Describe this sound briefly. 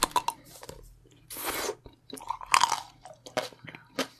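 Bites into chocolate-coated ice cream bars, the hard chocolate shell cracking and crunching in sharp irregular snaps, with chewing between bites, close to the microphone.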